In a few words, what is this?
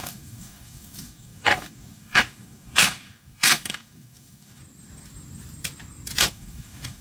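knocking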